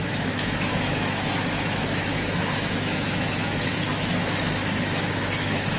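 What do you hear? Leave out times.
Steady rush of water with a low, even pump hum from the koi fry tank's circulation.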